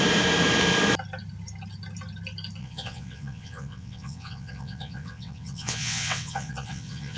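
Steady machinery noise cuts off suddenly about a second in, then a basin mixer tap runs a thin, weak stream that drips and splashes into the washbasin over a low steady hum. The feeble flow comes from air still trapped in the hot water system.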